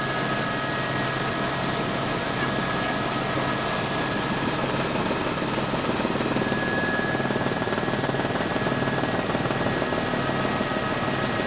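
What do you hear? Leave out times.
Aérospatiale AS350B Écureuil helicopter in flight, heard from inside the cabin: the steady, loud noise of its single turboshaft engine and main rotor, with a steady high whine over it.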